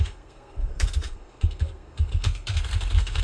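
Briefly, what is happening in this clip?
Computer keyboard typing in quick, irregular bursts of rapid keystrokes with short pauses between them, random keys struck to fill a text box with nonsense.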